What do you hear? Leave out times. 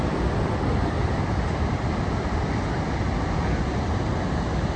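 Gullfoss, a large two-tiered waterfall, rushing loudly and steadily as a dense, unbroken roar of falling water.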